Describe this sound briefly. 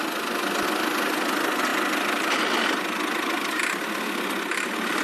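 Tractor engine running steadily, starting and stopping abruptly as an edited-in engine sound for a toy tractor.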